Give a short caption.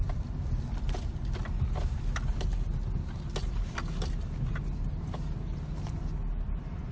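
Vehicle driving slowly over a bumpy dirt track, heard from inside the cab: low engine and road rumble with scattered clicks and rattles over the bumps.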